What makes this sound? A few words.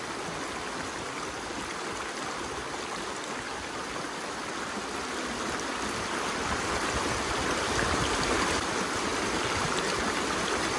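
river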